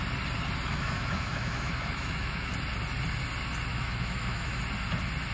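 Heavy diesel engine idling steadily, a constant low hum with no revving.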